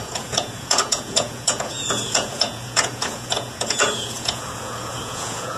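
Ratchet wrench clicking in short, uneven runs as a half-inch nut is turned down on the tractor's carburetor. The clicking stops about four seconds in.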